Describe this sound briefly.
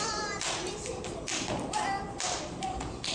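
A solo step routine: a quick, uneven run of sharp hand claps and foot stomps on a stage floor, with a few brief voices between them.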